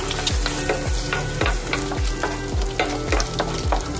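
Wooden spatula scraping and tapping a nonstick frying pan as frying eggs are broken up and stirred into scrambled eggs, with a steady sizzle from the hot pan underneath.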